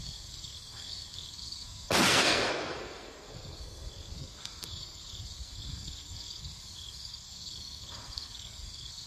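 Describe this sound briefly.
Shots from a .31-caliber black-powder cap-and-ball pocket revolver, a Pietta replica of the 1863 Remington pocket model.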